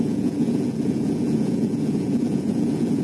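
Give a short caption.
Cabin drone of an ATR 72's turboprop engine and six-blade propeller on the descent to landing, a loud, steady low hum.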